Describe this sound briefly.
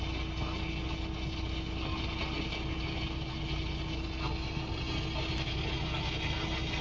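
Semi-truck's diesel engine idling, heard from inside the cab: a steady low drone with a constant hum above it.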